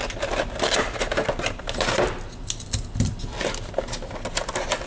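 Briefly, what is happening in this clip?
Cardboard action-figure box being handled and opened by hand.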